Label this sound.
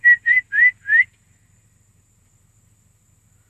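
whistling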